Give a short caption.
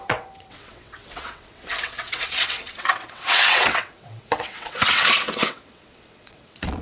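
Kitchen work sounds: clicks and knocks of a plastic lid snapped onto a small food container.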